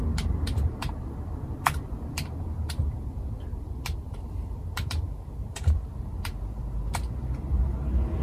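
Computer keyboard keys typed slowly and unevenly: a dozen or so sharp, separate clicks spread over several seconds, over a steady low rumble.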